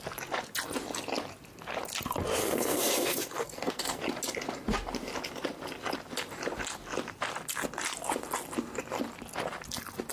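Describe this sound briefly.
Close-miked eating sounds: continuous chewing of mala tang and crispy fried guobaorou, a dense run of wet mouth clicks and crunches.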